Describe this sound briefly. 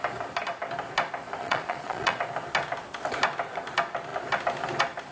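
Hand crank turning the threaded rod of a homemade test fixture, moving a weighted carriage slowly along an I-beam.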